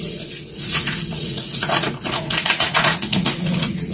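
Paper sachet of vanilla sugar crinkling and crackling as it is shaken and the powder is poured out onto a terracotta dish, a dense run of small crisp ticks.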